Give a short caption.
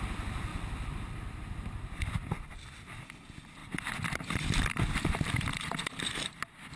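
Wind rushing over a helmet camera's microphone under a high-performance parachute canopy.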